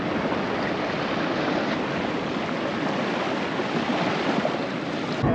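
Small waves washing up onto a sandy beach, a steady even rush of surf.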